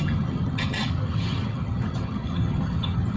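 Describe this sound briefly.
A metal spoon clinking against ceramic bowls and cups on a table.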